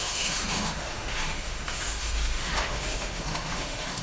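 Wooden spoon stirring and scraping a thick chicken filling in a stainless steel pot, in irregular strokes about twice a second. The filling has thickened with flour and is nearly done, coming away from the bottom of the pot.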